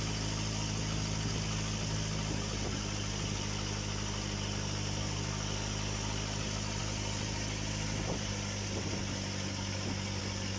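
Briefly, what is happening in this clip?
Tour boat's engine running steadily under way, a constant low drone with water rushing past the hull.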